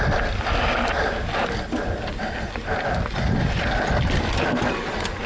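Mountain bike rolling fast down a dirt singletrack: a continuous noisy rumble of tyres on dirt, with irregular sharp clicks and knocks as the bike rattles over bumps.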